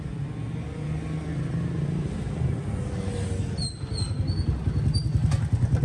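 Small motorcycle engine running and drawing closer, growing louder, with a few short high chirps about three and a half seconds in.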